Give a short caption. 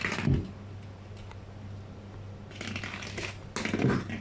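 Crumpled aluminium-foil ball crinkling in repeated short bursts as a kitten bats it about, with sharp taps and clicks as the ball and paws strike the wooden parquet floor.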